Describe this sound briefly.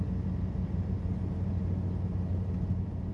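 Semi-truck's diesel engine running steadily while driving, with road noise: a low, even hum with steady engine tones.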